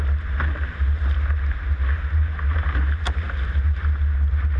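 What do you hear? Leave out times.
Water rushing and hissing along the hull of a Dart catamaran sailing at speed, under heavy wind rumble on the microphone.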